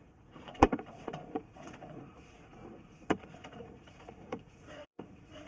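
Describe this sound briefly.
Sewer inspection camera's push cable being fed by hand into a 3-inch ABS drain line, with irregular clicks and knocks as the cable and camera head move through the pipe.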